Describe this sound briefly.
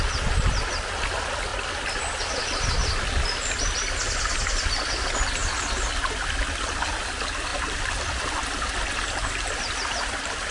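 Small snowmelt stream rushing steadily over gravel and stones, with a few low rumbles.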